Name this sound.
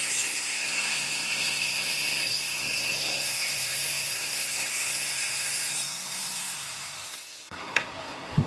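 circular saw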